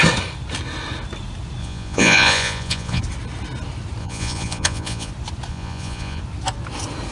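A man's two short straining breaths, the second a grunt falling in pitch, as he heaves on the tool turning the engine's crankshaft. Faint clicks follow while the stretch-fit serpentine belt is drawn onto the crank pulley.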